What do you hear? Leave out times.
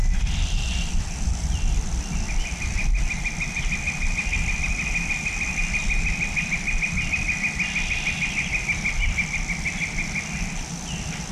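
Calling animals.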